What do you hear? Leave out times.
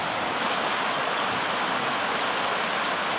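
Shallow creek water rushing and babbling over rocks in riffles, a steady flow.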